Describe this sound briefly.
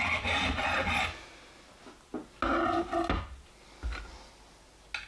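Hand file rasping on a small metal part held in a vise, in several runs of strokes with short pauses between them.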